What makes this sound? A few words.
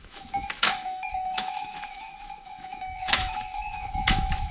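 sheep bell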